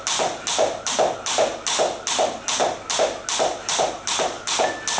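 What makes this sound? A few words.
jump rope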